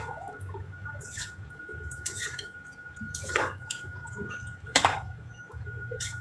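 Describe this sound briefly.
Metal spoon stirring chopped jackfruit in an aluminium pot, giving a few sharp scattered clinks and scrapes against the pot's rim and side.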